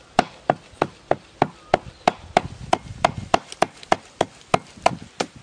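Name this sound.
knife chopping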